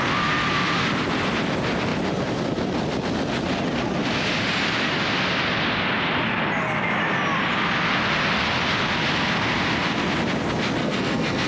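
Loud, steady rush of wind blasting the on-ride microphone, mixed with the running noise of a Bolliger & Mabillard hyper coaster train at full speed on its track.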